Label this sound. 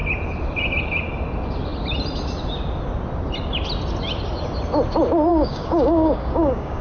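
owl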